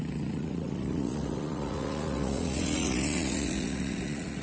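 A motor vehicle's engine running and passing close by, swelling to its loudest about three seconds in, then fading.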